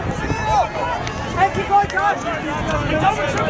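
Several ultimate frisbee players' voices, short shouted calls overlapping one another across an open field, with a low rumble of wind or handling noise beneath.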